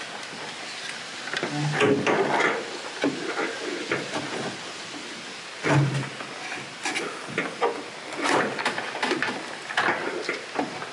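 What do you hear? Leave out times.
Spade connectors being pushed onto the terminals of a 12-volt rocker-switch panel, with the wires and panel handled against its wooden mount: scattered small clicks and rustles over a steady hiss.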